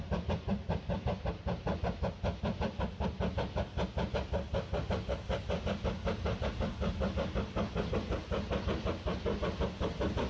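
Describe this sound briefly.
USATC S160 2-8-0 steam locomotive working hard.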